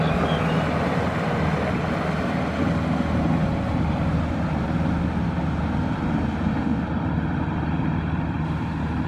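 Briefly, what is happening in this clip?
Farm tractor's diesel engine running under load as it drags a rotary tiller through flooded paddy mud, with the churning, splashing noise of the tiller and wheels in the water.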